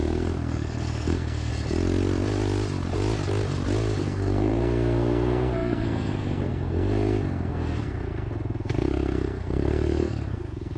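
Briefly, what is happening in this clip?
Pit bike engine running hard on a dirt trail, its pitch rising and falling over and over as the throttle is worked, with a few sharp knocks from the bike over rough ground.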